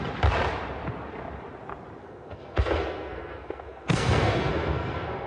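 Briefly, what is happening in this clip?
Aerial firework shells bursting overhead.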